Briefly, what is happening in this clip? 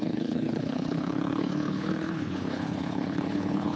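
2008 Kawasaki Ninja 250's parallel-twin engine running at speed.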